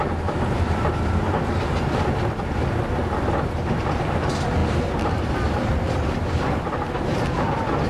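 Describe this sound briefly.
An Astram Line rubber-tyred automated guideway train running at speed along its elevated concrete guideway, heard from inside the cab as a steady rumble.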